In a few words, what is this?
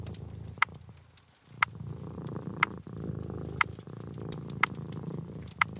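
cat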